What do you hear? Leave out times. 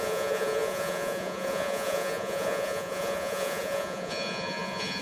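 Multi-chime steam locomotive whistle sounding long held chords, presented as an Alco five-chime whistle, with a hiss beneath.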